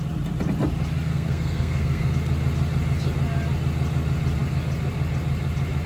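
A vehicle engine idling: a steady low hum that holds even throughout.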